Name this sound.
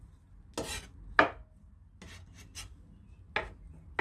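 knife chopping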